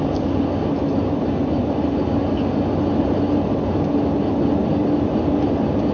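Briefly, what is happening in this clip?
Car engine and tyre noise heard from inside the cabin while driving: a steady low hum over road noise.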